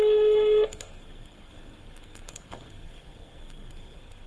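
Telephone ringback tone of an outgoing call ringing unanswered at the other end. One steady beep of about a second at the start, then about four seconds of quiet line with a few faint clicks.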